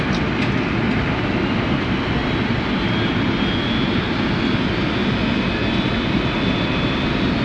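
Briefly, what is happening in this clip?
Steady in-flight noise inside a Boeing 767 cockpit on descent: engine and airflow noise running evenly.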